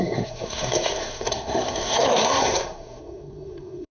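Crisp baked pita-bread chips rustling and clattering as they are pushed off a wire rack and dropped into a plastic tub, with one louder clatter about two seconds in. The sound then dies away and cuts to dead silence near the end.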